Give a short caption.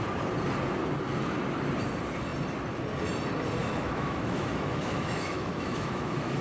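Tank cars of a long freight train rolling past at close range: a steady rumble and clatter of steel wheels on the rails, with faint high wheel squeals now and then.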